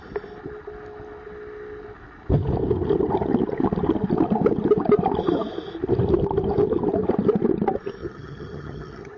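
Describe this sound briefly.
Scuba diver breathing through a regulator underwater.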